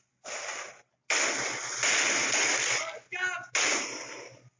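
Gunfire in a combat zone: about six rifle shots at irregular intervals, each a sharp crack followed by an echoing tail. A short shout comes in between the shots a little past the middle.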